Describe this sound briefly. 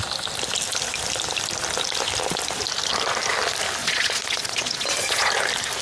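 Hot mustard oil sizzling and crackling steadily as boiled chitol fish dumplings deep-fry in a wok.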